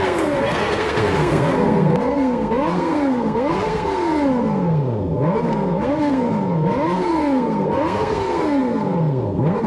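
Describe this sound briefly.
Honda CB650R's inline-four engine, breathing through a full aftermarket exhaust system, revved over and over in neutral, the pitch climbing and dropping with each blip of the throttle in quick succession.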